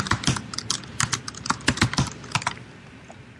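Computer keyboard being typed on: a quick run of a dozen or so key strokes over the first three seconds or so, then stopping.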